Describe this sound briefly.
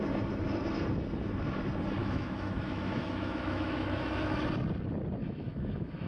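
A de Havilland DH.89 Dragon Rapide biplane's twin six-cylinder inverted inline piston engines and propellers droning steadily as it flies overhead.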